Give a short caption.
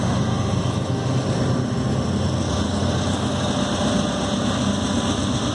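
CSX diesel freight locomotive horn sounding for a grade crossing.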